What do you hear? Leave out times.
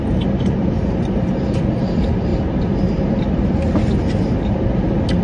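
Steady low rumble of a car heard from inside its cabin, with a faint steady hum throughout and a few faint light clicks.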